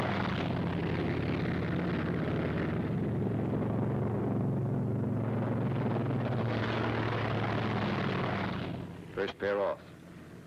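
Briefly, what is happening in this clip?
P-47 Thunderbolt fighters' Pratt & Whitney R-2800 radial piston engines running at takeoff power, a loud, steady drone with a deep hum, as the first pair of planes takes off.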